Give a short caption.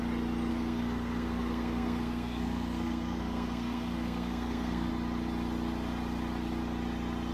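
Honda IGX800 EFI V-twin engine running steadily while driving a pressure-washer pump.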